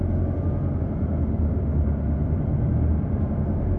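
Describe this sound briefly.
Interior cabin noise of a BCI Proma bus under way: a steady low engine and drivetrain hum with road noise. The engine note slowly rises and falls as the bus accelerates and eases off.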